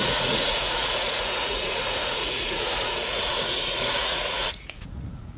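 A steady hiss that starts suddenly and cuts off suddenly near the end, lasting about five seconds.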